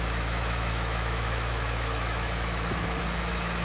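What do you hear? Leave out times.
Wheel Horse 418-A garden tractor's engine running steadily under load while driving its 42-inch single-stage snowblower, over the even hiss of snow being thrown. The low engine drone swells and fades a couple of times.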